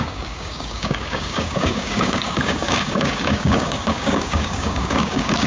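Water from a garden hose spray nozzle hissing into a shallow plastic paddling pool, with irregular splashes as a giant schnauzer puppy shifts its paws in the water.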